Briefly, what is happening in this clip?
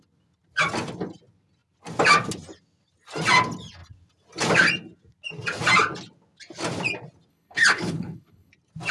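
Cup-belt seed mechanism of a tractor-drawn potato planter running.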